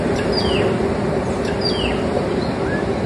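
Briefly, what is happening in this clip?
Birds calling with many short, sharp chirps that each drop quickly in pitch, sometimes several in quick succession, over a steady rush of beach surf.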